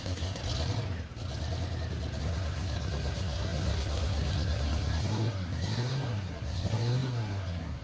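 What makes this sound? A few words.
car engine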